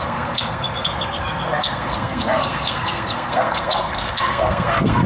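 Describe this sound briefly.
Outdoor ambience of birds chirping in short high runs, with a dog barking now and then.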